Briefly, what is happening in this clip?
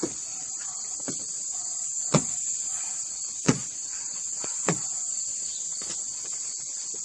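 Steady high-pitched chorus of insects in a summer yard, with scattered soft clicks throughout.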